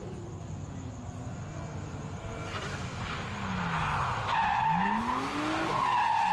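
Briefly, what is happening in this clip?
A drift car's engine revving up and down as it slides through a corner.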